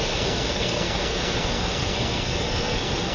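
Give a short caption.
Car idling with a steady tone.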